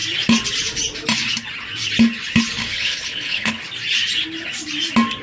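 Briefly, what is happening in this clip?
A pointed metal tool scraping and chipping at the edge of a hole in an unglazed terracotta clay pot, widening the entrance hole of a budgie breeding pot.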